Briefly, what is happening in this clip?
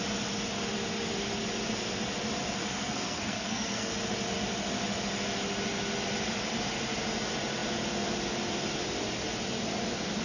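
Paper slitter rewinder machine running: a steady motor hum and whir as the coated paper web runs over the rollers, with a few held tones that drift slightly in pitch.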